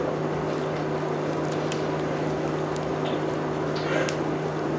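A steady low hum with faint soft scrapes and light taps as thick chocolate-peanut brownie batter is scraped out of a bowl with a silicone spatula.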